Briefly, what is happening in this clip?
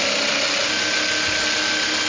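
Corded jigsaw cutting through a strip of G-10 fiberglass laminate.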